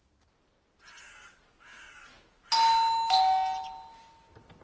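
A two-tone doorbell chime rings about halfway through: a higher note, then a lower one, both fading away over about two seconds. Before it come two faint caws.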